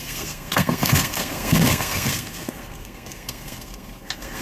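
Rustling and a few sharp knocks from produce and its plastic packaging being handled in a dumpster. The knocks come at about a second in and again near two seconds.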